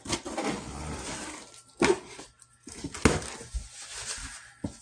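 A knife blade slitting packing tape along the top seam of a cardboard box, a scratchy drawn-out cut, then the box's cardboard flaps pulled open with a few sharp knocks and rustles.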